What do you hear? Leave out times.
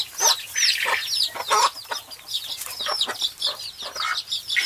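Domestic chickens clucking and peeping.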